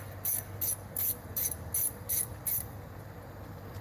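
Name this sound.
ratchet wrench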